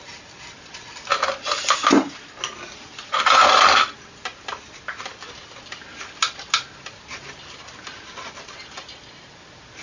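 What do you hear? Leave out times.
Granular bonsai soil poured from a metal soil scoop into a shallow pot.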